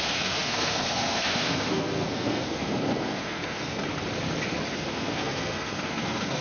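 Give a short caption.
Heavy rain pouring onto pavement and lawn in a thunderstorm, with thunder rumbling low underneath.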